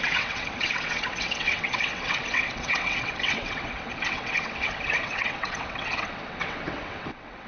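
A stream of water pouring and splashing into a stainless-steel pot of lamb pieces, filling it for boiling. It fades and stops near the end.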